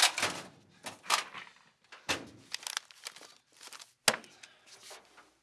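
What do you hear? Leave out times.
Paper rustling and crumpling in irregular bursts as sheets and envelopes are rummaged through and handled on a desk, with an occasional thunk.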